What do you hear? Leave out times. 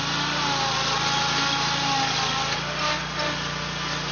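Zero-turn riding mower running steadily while it drives across a steep side slope, with a whine above the engine that rises and falls in pitch as it manoeuvres.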